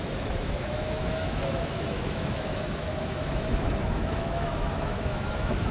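An Aquatopia ride boat moving across open water: a steady low rumble of churning water and wind, with a thin, slightly wavering whine running through it.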